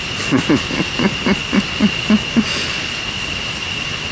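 A person laughing in a quick run of short bursts that dies away about two and a half seconds in. A steady high-pitched whine runs underneath.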